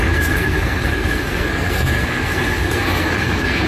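Steady mechanical background noise: a low rumble and hiss with a constant thin high whine, like a running machine, and a few faint light ticks.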